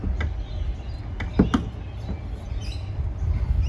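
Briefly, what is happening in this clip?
Plastic kayak hull knocking and scraping against a Rhino side loader bar and roof rack as it is lifted and slid into place: a few scattered knocks.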